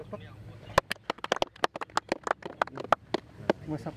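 A rapid, irregular run of sharp clicks and knocks, starting about a second in and lasting a little over two seconds.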